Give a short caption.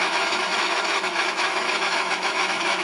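Pin-on-disc wear tester running: the motor-driven disc spins under a loaded pin that rubs on its wear track. The result is a steady scraping noise over a constant hum.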